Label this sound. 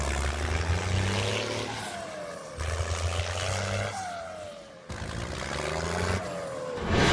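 tractor engine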